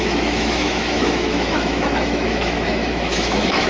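Yanmar mini excavator's diesel engine running steadily as the arm works the bucket in the brush, with a sharp knock about a second in and a louder one near the end.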